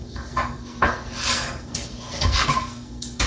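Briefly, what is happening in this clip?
A clear plastic quilting ruler handled and slid across a wooden tabletop.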